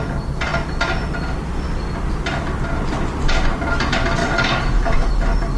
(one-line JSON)
{"title": "Antalgė, Lithuania, abandoned school 2nd floor", "date": "2020-02-24 15:40:00", "description": "in the corridor of the 2nd floor of abandoned school", "latitude": "55.49", "longitude": "25.49", "altitude": "163", "timezone": "Europe/Vilnius"}